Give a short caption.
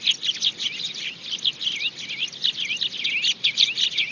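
A flock of sparrows chirping continuously, many quick overlapping chirps with no pause: a sparrow call of the kind played as a lure to draw sparrows in.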